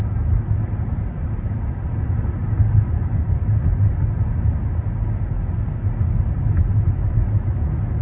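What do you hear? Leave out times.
Steady low rumble of a car driving, heard from inside the cabin: engine and tyre-on-road noise with no breaks.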